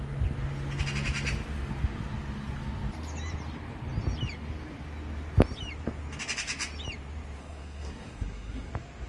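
Birds calling outdoors: several short, rising chirps and two quick, rattling trills, over a low steady background hum.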